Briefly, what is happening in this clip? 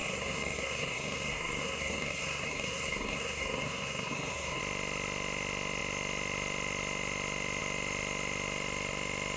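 Electric suction machine's twin-head pump running steadily, with a fast regular pulsing under a steady whine.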